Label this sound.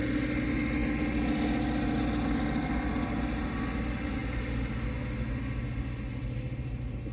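tractor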